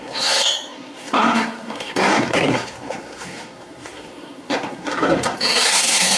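A few knocks and clatters of sheet metal being handled, then about two-thirds of the way through a power drill starts driving a screw into the oven's back panel, its motor whine rising and falling in pitch.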